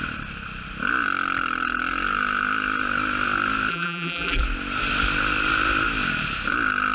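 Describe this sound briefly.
Motocross dirt bike engine revving up and down as the rider works the throttle and gears around the track, heard through a helmet-mounted camera, with short thumps scattered through.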